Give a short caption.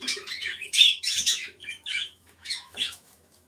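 Birds chattering: dense bursts of high-pitched chirps and squawks that keep coming and going, with a few short breaks.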